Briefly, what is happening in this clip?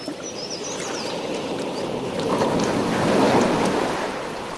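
Birds chirping and trilling across the lake.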